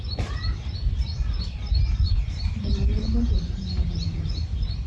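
Outdoor rural ambience: a small bird chirping over and over, short high notes about three a second, over a low rumble.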